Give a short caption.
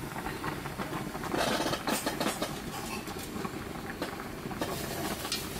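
Soybeans boiling hard in water in a nonstick frying pan, the foam bubbling with a faint, steady crackle of popping bubbles.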